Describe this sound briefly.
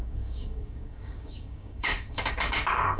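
Plastic blender lid being pushed onto the jar and pressed into place.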